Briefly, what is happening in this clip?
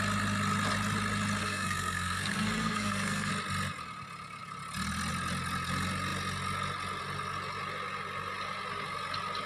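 JCB 3DX backhoe loader's diesel engine running under working load, its speed rising and falling several times as the loader arm and bucket are worked, with a steady high whine over it. The sound drops briefly a few times.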